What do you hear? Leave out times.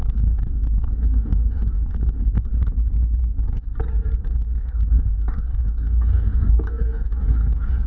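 Mountain bike rolling over dirt singletrack, heard through a handlebar-mounted camera: a loud, steady low rumble of wind and tyre noise, with frequent small clicks and rattles as the bike goes over bumps.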